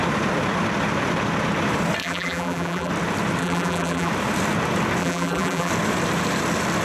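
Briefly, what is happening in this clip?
Fire engine's engine and pump running steadily at the pump panel while a hose sprays water.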